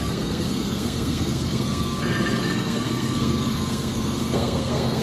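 Hydraulic metal baler running steadily as its top lid is pressed closed, a continuous machine hum with a steady whine; a few higher tones join in about one and a half seconds in.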